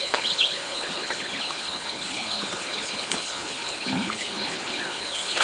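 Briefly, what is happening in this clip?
African wild dogs feeding on a carcass, with sharp cracks and tearing sounds now and then.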